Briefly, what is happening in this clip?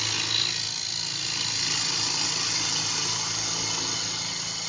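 Bowl gouge cutting into the inside of a cherry bowl spinning on a wood lathe.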